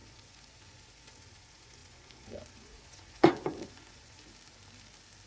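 Food sizzling in a hot frying pan: egg, onion and pickled beetroot slices frying with a steady hiss. A little past halfway, a short, sharp, much louder sound breaks in, followed by two smaller ones.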